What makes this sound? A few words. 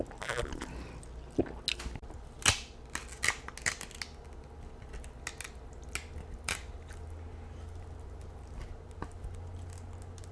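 crab shell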